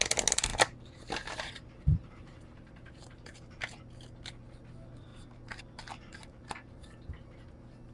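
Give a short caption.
A deck of oracle cards being shuffled by hand.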